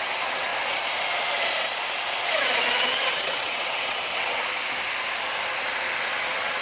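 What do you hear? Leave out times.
Festool Domino DF 500 joiner running steadily as it plunge-cuts mortises clean through a plywood upright into a backer board, set to 28 mm depth.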